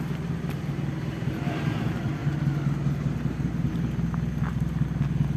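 The 1995 Daihatsu Feroza's 1.6-litre four-cylinder petrol engine idling steadily, a running engine the seller calls still smooth.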